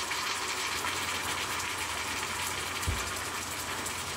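Deer meat sizzling as it browns in a stainless steel stock pot: a steady hiss with fine crackle, and a soft low thump about three seconds in.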